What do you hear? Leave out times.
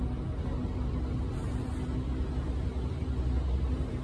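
Freight train of bogie tank wagons rolling past: a steady low rumble of wheels on rail.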